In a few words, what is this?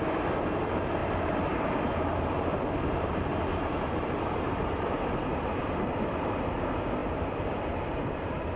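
helicopter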